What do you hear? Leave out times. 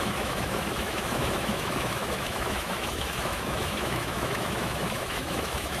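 Shallow stream running fast over a stony bed: a steady, unbroken babble of water.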